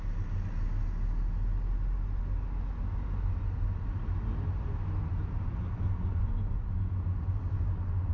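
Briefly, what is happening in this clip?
Steady low rumble of a car's engine and tyres heard from inside the cabin while driving.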